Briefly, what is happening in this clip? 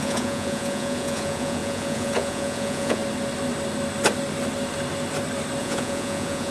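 Tractor engine running steadily under way, heard from inside the cab, with a steady whine over the drone and scattered sharp clicks and knocks.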